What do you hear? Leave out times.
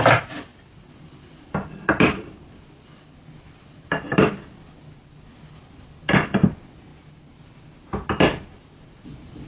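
Wooden marble-run track boards and blocks being set down and shifted by hand: about a dozen short bouts of wood-on-wood knocking and clatter, separated by pauses.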